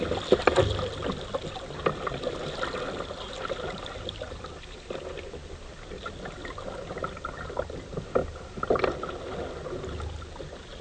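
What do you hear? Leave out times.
Paddling a small boat on a river: water splashing and trickling around the paddle and hull, with scattered sharp knocks.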